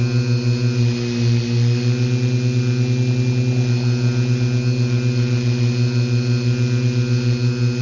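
Large quadcopter's four 400 kV motors and 14-inch propellers humming steadily in flight, close to an onboard camera's microphone, with a fast pulsing beat in the hum.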